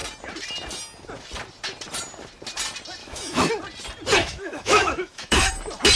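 Swords clashing in a sparring fight: a rapid run of sharp strikes that grows denser and louder about halfway in, with short grunts between blows.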